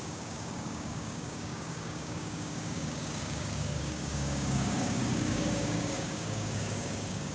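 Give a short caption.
Road traffic passing on a bridge: cars and motorcycles going by close to the microphone, with a steady rush of tyres and engines.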